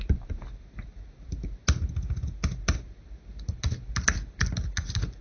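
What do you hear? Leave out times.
Typing on a computer keyboard: irregular single keystrokes.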